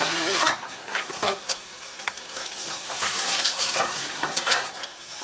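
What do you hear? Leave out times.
Liebherr R964 hydraulic excavator working demolition rubble.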